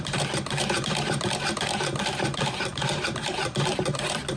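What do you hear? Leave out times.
Wire balloon whisk beating egg yolks and sunflower oil into mayonnaise in a plastic bowl: rapid, rhythmic clicking and scraping as the wires strike the bowl's sides.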